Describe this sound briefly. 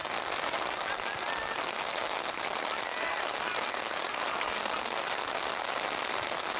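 Rain falling steadily: an even hiss of drops with fine ticks throughout, and faint distant voices now and then.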